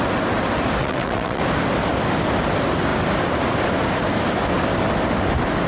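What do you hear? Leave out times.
River rapids rushing over rocks, a steady noise of fast-flowing water, with gusts of wind rumbling on the microphone at times.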